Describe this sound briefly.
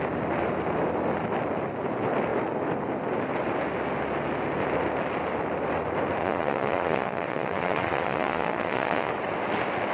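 Loud, steady wind noise booming over a camera mounted at the license-plate holder of a 2019 Yamaha R15 motorcycle ridden at high speed.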